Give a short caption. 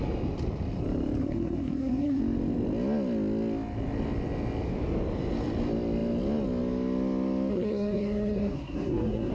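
2019 Honda Monkey 125's single-cylinder engine, breathing through an aftermarket MNNTHBX intake, revving up and easing off again and again under way.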